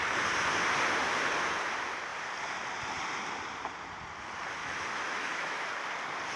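Small waves washing up a pebble shore, with wind buffeting the microphone; the wash swells about half a second in and then eases. A couple of faint light clicks, one near the end.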